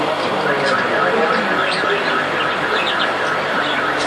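Steady bubbling and hiss of aquarium air stones in the water, with a few faint high chirps about halfway through.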